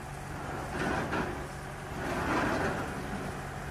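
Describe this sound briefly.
Aluminium loading ramps scraping and clattering as they are dragged and set against a truck bed.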